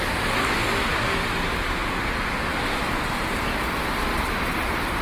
Mingshui Rd., Taipei City - At the intersection
Traffic Sound, Sunny mild weather
Please turn up the volume
Binaural recordings, Zoom H4n+ Soundman OKM II